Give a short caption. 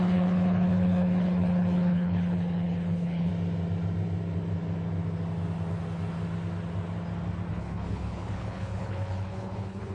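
Old Japanese cars with loud aftermarket mufflers, among them Nissan Skyline Japans and S130 Fairlady Zs, driving past one after another.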